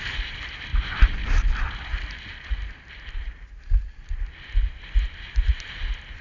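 Wind buffeting the microphone in uneven gusts, with a steady hiss of wind behind it.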